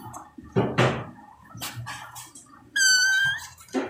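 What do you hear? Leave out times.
Kittens mewing as they tussle in a wire cage.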